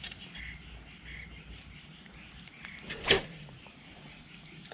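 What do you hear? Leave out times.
A steady chorus of insects.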